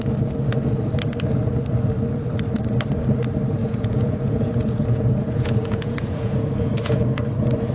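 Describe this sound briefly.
Wood fire burning hard in the firebox of an Anevay Frontier Plus steel camping stove, stoked up hot: a steady low rumble of the draft with frequent sharp crackles and pops from the burning logs.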